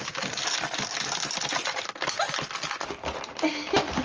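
Cardboard and plastic toy packaging being cut and pulled apart with a knife: a dense run of rapid clicks, snaps and crackles.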